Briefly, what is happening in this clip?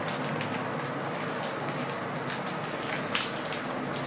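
Air-rifle parts being handled and set down on a marble tabletop: scattered small clicks, clinks and rustling.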